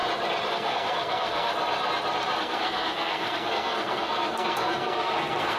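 O scale model freight cars and a caboose rolling past on metal track: a steady rumble of wheels on the rails. It drops a little near the end as the train moves away.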